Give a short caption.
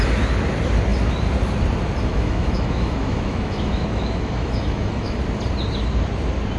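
Outdoor ambience.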